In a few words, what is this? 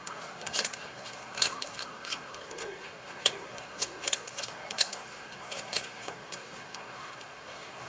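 phone parts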